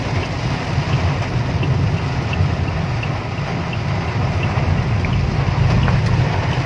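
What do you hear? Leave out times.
A car driving through heavy rain, heard from inside the cabin: a steady low road and engine rumble under the hiss of rain on the car.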